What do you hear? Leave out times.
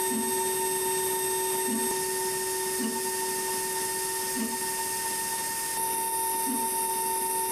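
High-frequency spindle of a DATRON M8Cube CNC mill (2.0 kW) whining steadily while drilling a grid of small holes in an aluminium panel.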